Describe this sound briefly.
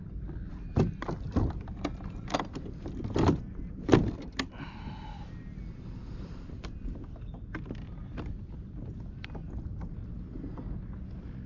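Sharp knocks and clunks of gear handled on a fishing kayak, over steady wind and water noise.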